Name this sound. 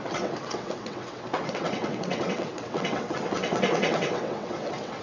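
hands rubbing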